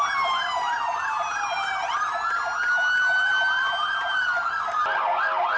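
Several ambulance sirens sounding at once: a rapid warble overlapping slower rising and falling wails, with a steady lower tone joining about four and a half seconds in. The sirens are sounded together as a farewell salute to a colleague, not on an emergency run.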